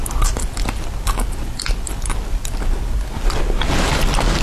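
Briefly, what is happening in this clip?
Close-miked eating of spicy stir-fried small snails: biting and chewing, with frequent short, sharp clicks as the snails are picked from the plate and the meat is pulled from the shells.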